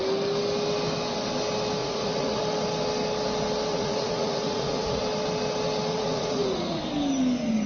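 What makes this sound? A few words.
vacuum cleaner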